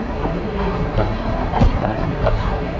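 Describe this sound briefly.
Small battery-powered robot car driving across a tiled floor, its DC gear motors running as a steady noisy hum, with scattered clicks and knocks throughout.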